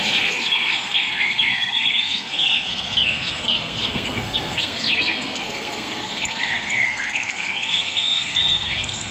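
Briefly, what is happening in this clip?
Many small songbirds chirping and twittering all through, a dense mix of short, quick calls. A faint low rumble comes and goes underneath.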